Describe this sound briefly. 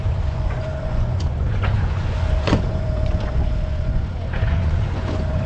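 A small sailboat under way, with a steady low rush of wind and water along the hull and a thin steady tone running through it. A few sharp knocks from gear aboard stand out.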